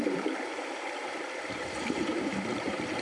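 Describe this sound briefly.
Underwater sound of scuba divers breathing through regulators.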